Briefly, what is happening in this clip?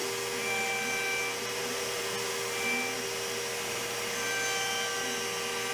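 CNC router spindle with a square-cornered bit milling a padauk frame on a roughing pass, together with a vacuum running, its hose held near the cutter. Steady machine whine throughout.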